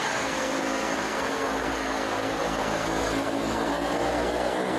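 Twin-engine turboprop airplane's engines running: a steady propeller drone under a thin, high turbine whine.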